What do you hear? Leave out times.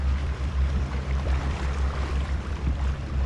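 Shallow sea water lapping and sloshing around a wader, over a steady low rumble.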